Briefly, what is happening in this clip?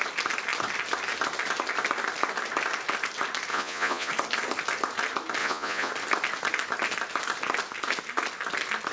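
Audience applauding: many hands clapping at an even, sustained level.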